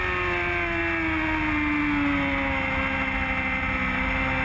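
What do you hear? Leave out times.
Inline-four sportbike engine at track pace, heard from on the bike with rushing wind.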